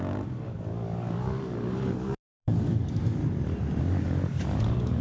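Motocross dirt bike engines revving up and down, the pitch rising and falling as the throttle opens and closes. The sound cuts out completely for a moment about halfway through, then engine noise resumes.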